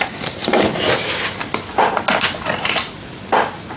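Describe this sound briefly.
Pokémon trading cards and a foil booster pack wrapper being handled.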